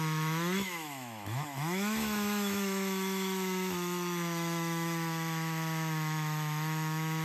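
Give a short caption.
Ported 43 cc two-stroke Neotec NH843 chainsaw (a Husqvarna 543XP clone with its base gasket deleted) cutting through a log at full throttle.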